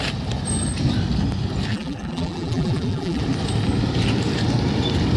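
Heavy diesel tipper truck driving slowly over a rough dirt track: a steady low engine rumble that grows a little louder as it comes closer.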